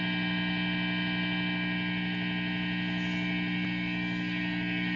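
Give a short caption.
Steady electrical mains hum with a buzzy stack of overtones from an electric guitar amplifier rig left on and idle.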